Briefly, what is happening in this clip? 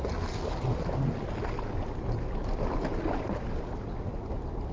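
Wading through a river: irregular splashes of legs moving through flowing water over the steady rush of the current, with wind on the microphone.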